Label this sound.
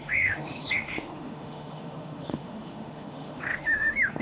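songbird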